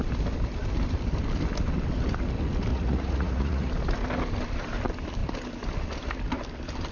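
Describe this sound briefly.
Wind buffeting the camera microphone during a fast mountain-bike descent, over the rumble of the Giant Trance 3's knobby tyres on dirt and rocks. Frequent small clicks and rattles from the bike's chain and parts run through it.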